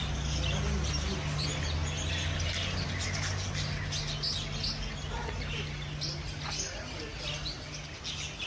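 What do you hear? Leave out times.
Many caged birds chirping and tweeting together in a dense, continuous chatter of short calls, over a steady low hum.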